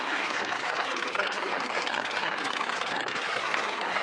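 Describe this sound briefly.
Steady rush of wind over the microphone of a moving motorcycle, with engine and road noise underneath.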